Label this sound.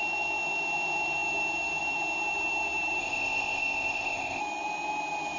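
cordless drill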